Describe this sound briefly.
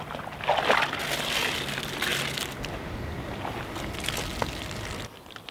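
Wash mitt being plunged and swished in buckets of soapy water during a two-bucket wash, splashing and sloshing, with water pouring off as it is lifted out.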